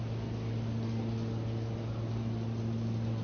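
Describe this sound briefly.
Storm runoff from a sudden downpour pouring out of a drain hole in a subway track wall and splashing onto the track bed. Under it runs a steady low hum.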